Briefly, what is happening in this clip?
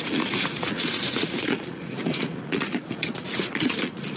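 Trash being rummaged through: rustling and clattering of bags and items being handled.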